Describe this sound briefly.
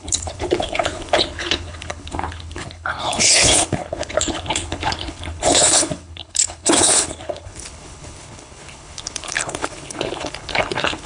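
Spaghetti in creamy sauce being slurped up and chewed.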